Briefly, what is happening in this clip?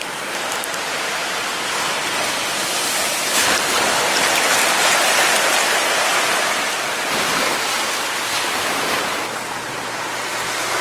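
Surf washing onto a sandy beach.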